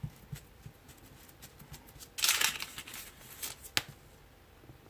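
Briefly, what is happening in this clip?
Kitchen handling sounds: soft taps of fingers pressing shortcrust pastry into a fluted tart tin.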